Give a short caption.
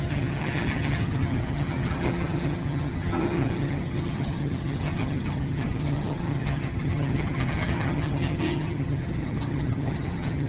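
Loaded freight cars (boxcars, covered hoppers and tank cars) rolling past at a grade crossing: a steady rumble of steel wheels on the rails, with scattered clatter and brief higher-pitched wheel noise.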